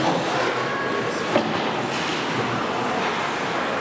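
Ice hockey play on a rink: skate blades scraping and cutting the ice in a steady wash of noise, with one sharp knock of stick, puck or boards about one and a half seconds in.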